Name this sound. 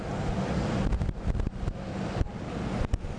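jet engine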